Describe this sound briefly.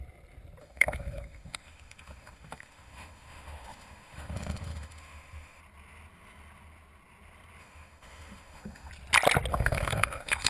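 Water churning and gurgling around a capsized kayak, heard muffled through a deck-mounted camera that is underwater.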